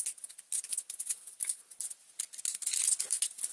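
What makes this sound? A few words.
vacuum cleaner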